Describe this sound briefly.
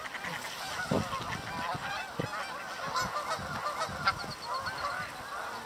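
A flock of Canada geese honking and calling, many calls overlapping, with mallard ducks quacking among them.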